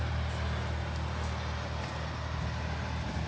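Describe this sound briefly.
A motor vehicle's engine running steadily close by, a deep even hum.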